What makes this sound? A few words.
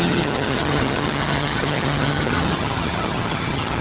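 outdoor ambience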